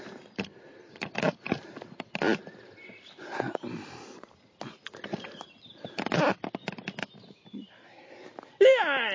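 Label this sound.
footsteps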